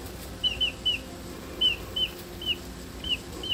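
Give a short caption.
Baby Dominique chicks peeping.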